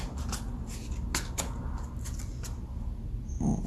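A tarot deck being shuffled by hand: a quick flurry of card clicks at the start, then scattered single clicks as the cards are worked. A short sound with a thin high tone near the end.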